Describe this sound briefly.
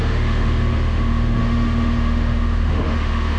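BMW R1200GS boxer-twin engine running at low road speed, heard from the rider's seat, its pitch shifting as the throttle opens and closes.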